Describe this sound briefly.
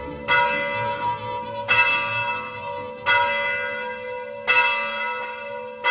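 A single church bell tolling slowly.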